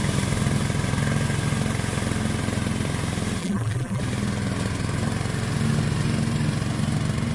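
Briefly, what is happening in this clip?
Riding lawn mower's 6.5 hp Briggs & Stratton four-stroke petrol engine running steadily while mowing tall grass.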